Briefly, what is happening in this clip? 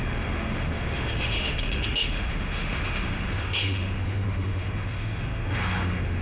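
Busy street traffic running close by: steady engine hum from passing cars, a motorcycle and a bus.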